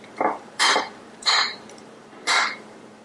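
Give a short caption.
A utensil clinks against a glass bowl in a dozen or so separate strikes as diced corn and luncheon meat are mixed. After a few faint taps from an egg being cracked, an egg is beaten in a small ceramic bowl.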